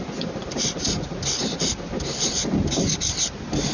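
Dry-erase marker writing on a whiteboard: a faint series of short pen strokes as digits are drawn.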